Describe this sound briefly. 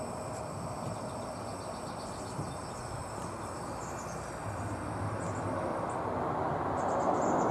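Coleman 220K pressurized gas lantern burning.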